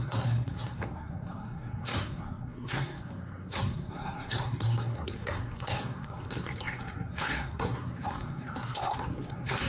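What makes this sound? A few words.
slime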